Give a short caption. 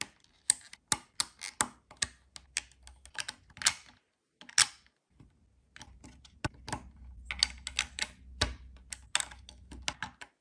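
Plastic LEGO bricks clicking and snapping as pieces are pressed onto a vehicle chassis by hand: quick irregular clicks in flurries, with short pauses between.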